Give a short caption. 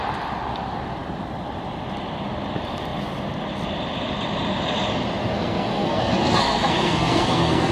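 Steady vehicle rumble under wind buffeting the microphone.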